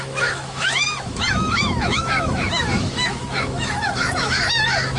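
A litter of three-week-old German shepherd puppies whimpering and yelping. Their short, high, arching cries overlap several times a second.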